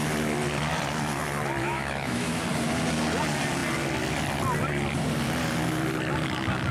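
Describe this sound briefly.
Several motocross bikes racing, their engines revving up and down so the pitch rises and falls again and again, with more than one engine heard at once.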